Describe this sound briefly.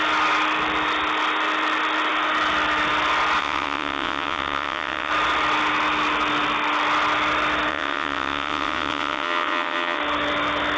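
Electric hand mixer running steadily, its beaters whirring through flour being beaten into a batter in a plastic bowl. The motor's whine holds one pitch that sinks slightly over the run.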